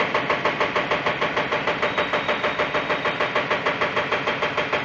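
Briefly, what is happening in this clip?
Heavy construction machinery at a demolition site pounding in a fast, even rhythm.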